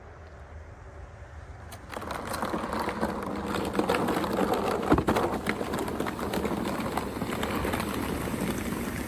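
A hand-truck snow pusher's blade scraping along a concrete sidewalk as it shoves a load of snow, with the gritty rasp of snow and the rolling wheels. It starts about one and a half seconds in, grows louder as it comes closer, and stops abruptly near the end when the pusher halts.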